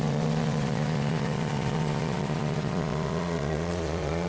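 Outboard motor running under way, its steady drone rising slowly in pitch as the boat picks up speed.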